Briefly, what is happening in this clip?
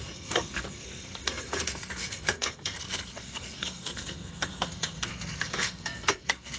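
Slotted metal spatula scraping and clattering against a frying pan as eggs are scrambled into onion-masala for egg bhurji.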